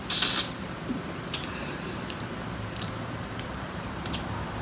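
A person eating seafood boil: a wet bite about half a second in, then quiet chewing with a few small clicks.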